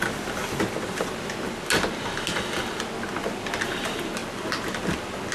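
Scattered light plastic clicks and taps from the Roomba e5's green rubber roller brushes being handled and pushed into their plastic housing, with one sharper knock about one and a half seconds in.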